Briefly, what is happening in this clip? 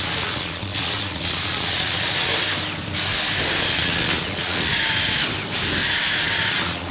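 A power tool running in several stretches, each broken by a short pause, with a strong high hiss and a faint whine over a low steady hum.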